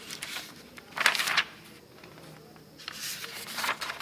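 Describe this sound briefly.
Paper pages of a textbook being turned by hand.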